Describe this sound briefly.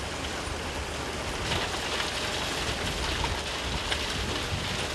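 Recycled sand falling steadily onto a stockpile, a continuous rain-like rush, over the low rumble of processing-plant machinery.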